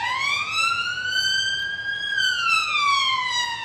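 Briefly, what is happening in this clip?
Emergency vehicle siren in a slow wail.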